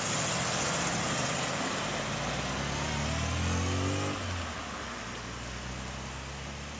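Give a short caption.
Custom and classic American cars driving off one after another, each engine accelerating past and rising in pitch.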